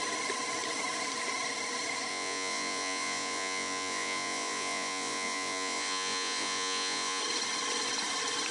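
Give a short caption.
Electric mixer motor running steadily with a constant whirring hum, beating cookie batter.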